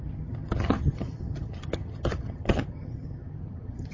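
A few sharp crackles and clicks, bunched about a half to two and a half seconds in, from a Kit Kat bar being handled and bitten during tasting.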